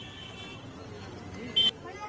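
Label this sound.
street traffic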